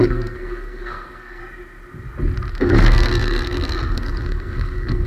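Padel rally: a sharp knock of the ball being struck about a quarter second in, with a few lighter ticks after it. From about halfway on, a dense low rumble covers everything.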